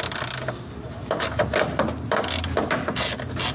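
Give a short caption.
Hand ratchet clicking in short runs as it loosens a radiator-fan bolt.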